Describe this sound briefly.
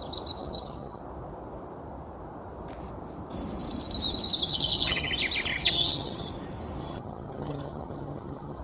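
Little grebes calling: short high calls and sharp ticks.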